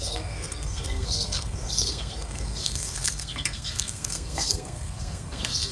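Cooked banana-leaf wrappers of khao tom mat rustling and crackling in short bursts as two people peel the parcels open by hand.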